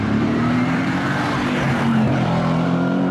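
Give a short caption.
Hill-climb race cars at full throttle.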